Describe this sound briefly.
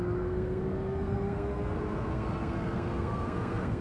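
Kawasaki Z1000's 1043 cc inline-four, fitted with KO Lightning aftermarket pipes, pulling under acceleration while the bike is ridden.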